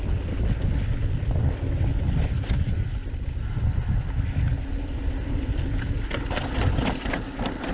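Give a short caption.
Mountain bike rolling down a dry dirt singletrack: tyres on dirt and gravel with the bike rattling and knocking over bumps and brush brushing past, under steady wind on the microphone.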